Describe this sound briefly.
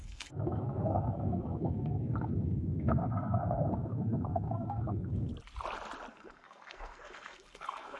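Lake water splashing and gurgling around a log raft as it is pushed along with a pole, with rushing wind-like noise on the microphone.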